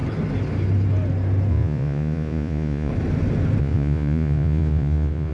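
Street ambience dominated by a motor vehicle's engine running close by: a steady low hum that steps up in pitch about two seconds in.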